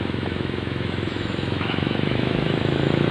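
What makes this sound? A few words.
motorcycle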